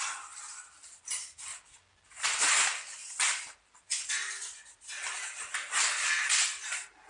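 A cord being pulled hand over hand, each pull a short scraping swish of it rubbing and dragging over the concrete floor, about a dozen in irregular succession.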